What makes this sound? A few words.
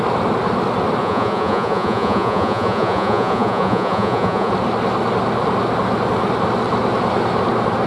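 machinery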